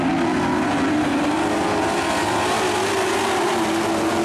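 Engines of a pack of dirt-track pro stock race trucks running at high throttle, several engines layered together. Their pitch rises through the first couple of seconds as the trucks accelerate, then holds.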